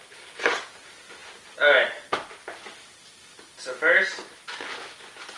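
A Priority Mail mailer being ripped open by hand: a short tearing sound about half a second in, then quiet paper rustling and a single sharp click.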